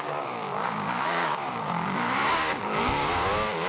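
Dirt bike engine revving hard under load up a steep hill climb, its pitch swinging up and down again and again as the throttle is worked. The sound drops away suddenly at the very end.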